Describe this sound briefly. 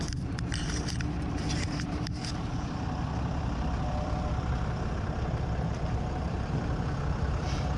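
A motor vehicle engine running steadily at idle, a low even rumble.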